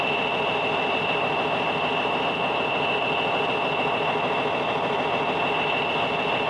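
Heavy diesel truck engine idling steadily, with a steady high whine above the engine note.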